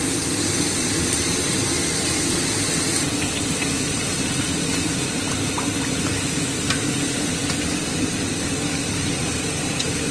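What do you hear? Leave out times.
Samosas deep-frying in hot oil in a wok: a steady sizzling and bubbling.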